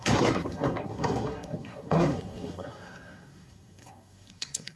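Metal knocks and rattles on the side wall of a Krone Emsland three-way tipper trailer as its locking bolt is worked into place: three loud knocks in the first couple of seconds, each ringing out briefly, then a few light clicks near the end.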